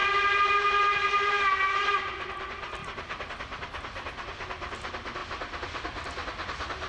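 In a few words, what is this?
steam locomotive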